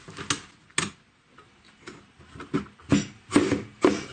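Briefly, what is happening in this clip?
Lengths of square steel tube being handled on a workbench.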